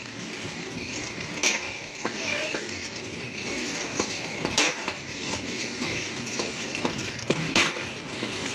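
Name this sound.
pile driver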